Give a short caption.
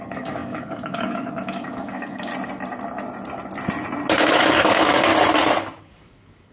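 Glass marbles rolling down wooden marble-run tracks, with a stretch of fast clicking as they knock against each other and the wood.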